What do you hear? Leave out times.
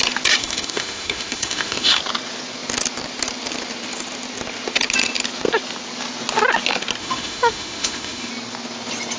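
Wiring harnesses and plastic connectors being handled under a car dashboard: irregular rustles, clicks and snaps of wire and plastic, over a steady faint hum.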